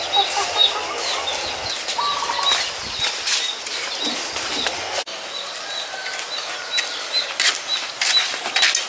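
Rural garden ambience: a short high chirp repeating about twice a second, with footsteps and rustling through the undergrowth and a brief chicken call about two seconds in.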